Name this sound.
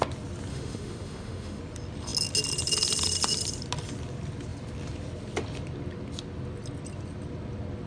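wash bottle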